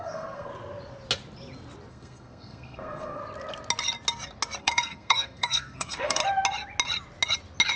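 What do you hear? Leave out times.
A metal skimmer clinking and scraping against a stainless steel colander and an aluminium pot as drained rice is ladled out.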